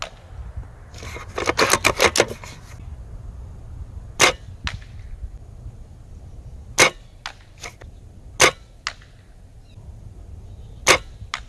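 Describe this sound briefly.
M40A3 airsoft bolt-action sniper rifle firing .43 g BBs at a target.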